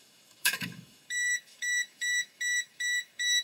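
Venlab VM-600A multimeter's non-contact voltage (NCV) detector beeping in a quick series of short, high beeps, about two and a half a second, starting about a second in. The beeping is the meter's signal that it senses a live (phase) conductor. A single knock of handling about half a second in.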